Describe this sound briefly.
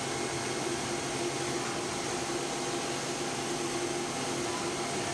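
Hitachi Seiki HT-20SIII CNC turning center running with its spindle at about 2800 rpm: a steady mechanical hum with several steady tones.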